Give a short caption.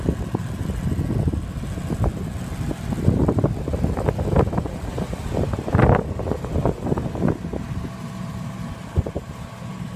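Straight-piped 4.7-litre V8 of a 2005 Dodge Ram pickup idling with a steady low rumble, with irregular gusts of wind buffeting the microphone.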